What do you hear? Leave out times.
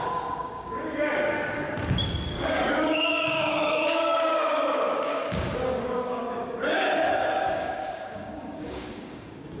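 Volleyball rally in a sports hall: the ball is struck again and again, giving sharp thuds that echo around the hall, with players shouting calls to each other between the hits.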